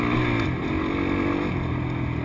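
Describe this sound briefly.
ATV engine running under way, its revs climbing and dropping several times as the rider accelerates and eases off.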